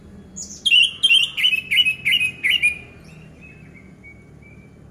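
Orange-headed thrush singing: a short high note, then a quick run of about seven repeated notes, each sliding down in pitch, trailing off into a faint thin whistle.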